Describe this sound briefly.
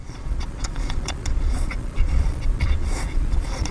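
Room noise, with an open window, picked up by a USB condenser microphone whose gain knob is being turned up to maximum: the background noise rises steadily in level.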